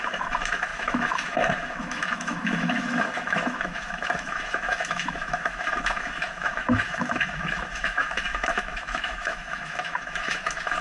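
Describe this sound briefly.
Underwater sound picked up by a submerged camera.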